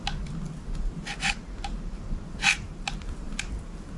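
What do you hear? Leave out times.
Small wood campfire crackling: sparse, irregular sharp pops and snaps.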